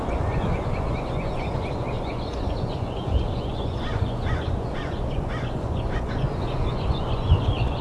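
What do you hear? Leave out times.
Small birds chirping and calling over and over against a steady rushing background noise.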